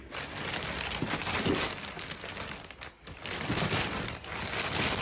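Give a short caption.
Clear plastic wrapping crinkling and rustling in irregular bursts as a husky digs and noses at a plastic-wrapped bundle of pillows, with a couple of brief lulls.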